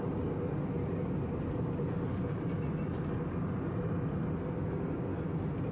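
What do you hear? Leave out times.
Steady in-flight cabin noise of an Airbus A320-family jet airliner: engine and airflow rumble heard from inside the cabin by the window, unchanging in level.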